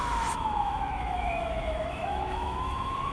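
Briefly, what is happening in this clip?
A siren wailing.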